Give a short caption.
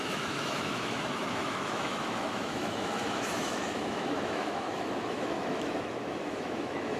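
Union Pacific Big Boy 4014 steam locomotive sounding its chime whistle in repeated blasts.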